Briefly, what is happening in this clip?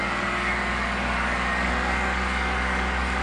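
BMW E46 inline-six engine, running with a large vacuum leak from its disconnected valve-cover-to-oil-separator tube, revs up from idle to about 2,500 rpm.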